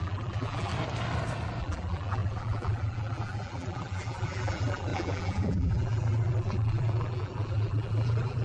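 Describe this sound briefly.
Toyota Tacoma pickup's engine running steadily as the truck drives past and on over a sandy dirt trail. A few short sharp knocks cut in.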